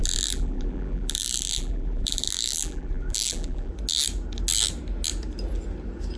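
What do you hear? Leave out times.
The front drag knob of a Shimano Twin Power 4000 FC spinning reel being screwed onto the spool, its drag clicker ratcheting.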